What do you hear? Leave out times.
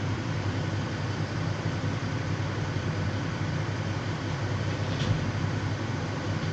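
Heavy diesel engines of a Volvo EC950E crawler excavator and a Cat 772G haul truck running steadily, a low even drone.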